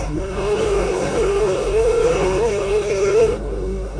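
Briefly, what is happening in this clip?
Linishall BG8 8-inch bench grinder running with a steady motor hum while an old engine valve is pressed against its spinning wheel to strip off the carbon. The grinding scrape comes and goes, breaking off briefly several times as the valve is lifted and turned.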